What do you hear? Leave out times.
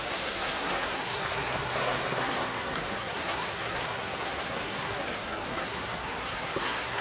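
Pot of water boiling on the stove: a steady bubbling hiss.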